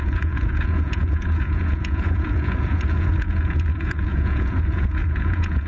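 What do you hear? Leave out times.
Steady, loud rumble of wind buffeting and road vibration, picked up by a GoPro Hero 2 in its case on a bicycle's seat post while riding on asphalt, with faint scattered ticks.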